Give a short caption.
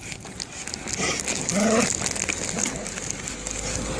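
An excited black-and-white dog tussling on its lead during a walk: steady scuffing and rustling.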